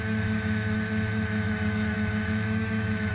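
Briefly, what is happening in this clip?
Multirotor drone's motors and propellers running steadily: a high, even whine over a lower hum that pulses slightly.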